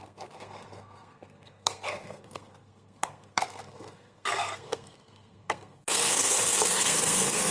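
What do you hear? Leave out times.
A whole masala-coated fish shallow-frying in hot oil in a pan.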